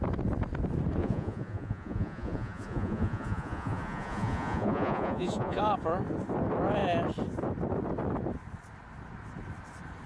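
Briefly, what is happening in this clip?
Gloved hand digging and scraping loose soil in a small hole, with wind rumbling on the microphone.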